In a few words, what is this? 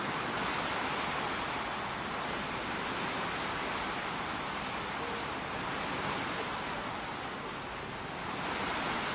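bow wave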